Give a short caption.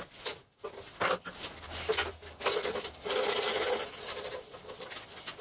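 Hands and tools working on a cast-iron Kohler engine on an engine stand: irregular clinks and knocks of metal parts, with several stretches of rustling and scraping.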